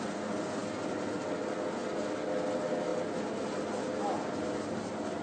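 Electric dough-sheeting roller machine running steadily, its motor and roller drive giving a continuous mechanical hum with a faint steady tone as a sheet of dough is fed through the rollers.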